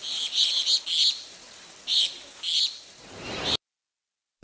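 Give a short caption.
Birds chirping in short repeated calls.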